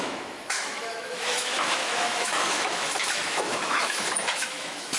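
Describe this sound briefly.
OPACK QT 1008 thermoform fill-seal packaging machine running through its cycle.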